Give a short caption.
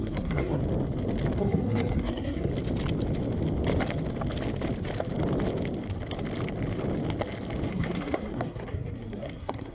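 Mountain bike descending a loose, rocky trail: tyres crunching over gravel and stones, with many small knocks and rattles as the bike jolts over rocks, and wind rushing over the microphone.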